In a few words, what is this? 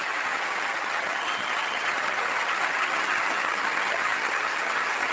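applause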